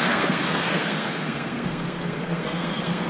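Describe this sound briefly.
Steady outdoor noise of wind and small waves breaking on the shore.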